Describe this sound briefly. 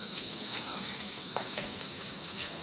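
Steady, high-pitched insect chorus that runs without a break, with a few faint clicks and taps scattered through it.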